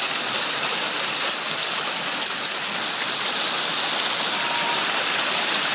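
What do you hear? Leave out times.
Hail and rain pelting parked cars and the street: a dense hiss packed with tiny clicks that grows steadily louder.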